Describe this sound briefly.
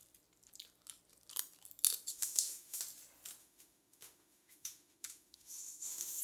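Steamed blue crab shells being cracked and pulled apart by hand, with crunching and chewing of the crab. Irregular sharp cracks and crackles.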